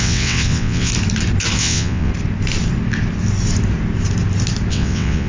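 A printed packaging pouch crinkling and rustling as it is emptied, then the folded card of an insect trap being handled and opened out, in irregular short crackles. A steady low hum runs underneath.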